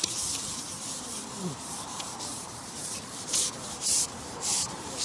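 Carbon fishing pole (a Preston Innovations Response XS90) being shipped back hand over hand, the pole sliding through the hands with a series of short hissing rubs that grow louder in the second half.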